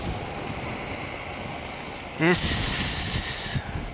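KTM 790 Duke parallel-twin engine running at low speed with wind noise, heard from a helmet camera. About two and a half seconds in, a burst of hiss starts and lasts a little over a second, then cuts off suddenly.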